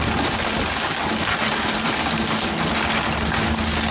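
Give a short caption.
Fishing boat's engine running steadily with a low hum, over a steady hiss like water spray.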